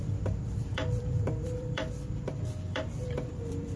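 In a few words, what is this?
crankshaft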